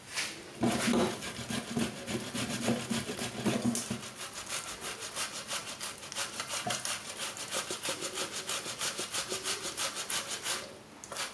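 Cooked potato being grated by hand on a metal box grater: a quick, even run of rasping strokes that stops about a second before the end.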